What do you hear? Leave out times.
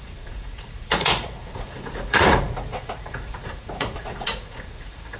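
Irregular clicks, knocks and clunks of an AR-15 being handled in a bench vise as the upper receiver is taken off and the rifle turned upside down, along with a tool-chest drawer being worked. A handful of sharper knocks stand out from the lighter clicking.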